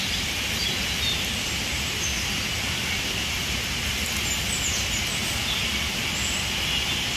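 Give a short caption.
Small birds giving short, high chirps now and then, some falling in pitch, over a steady low outdoor rumble.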